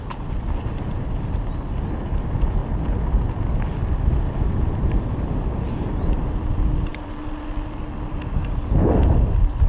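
Wind buffeting the microphone of a bicycle-mounted action camera while riding, a loud steady low rumble with a few light clicks and rattles, and two louder gusts near the end.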